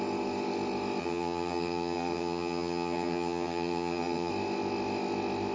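A steady electrical hum made of several tones, unchanging throughout, from mains-powered equipment running on the repair bench.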